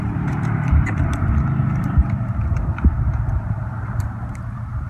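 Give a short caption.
Horse cantering on soft arena dirt, its hoofbeats heard as scattered dull knocks over a steady low hum.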